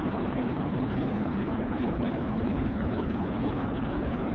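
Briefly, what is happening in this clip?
A motorcycle riding along a road, picked up by a mirror-mounted camera's small microphone: a loud, steady rush of wind and road noise with the engine's low hum underneath.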